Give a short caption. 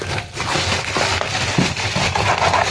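Plastic bubble wrap crinkling and crackling as it is pulled and unwrapped by hand from a small box, a continuous busy rustle.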